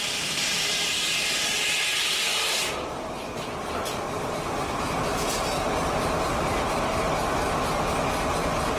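Antique sawmill driven by a steam tractor: the saw blade cutting through a log with a loud hiss that stops abruptly about two and a half seconds in, after which the mill keeps running with a steady low rumble.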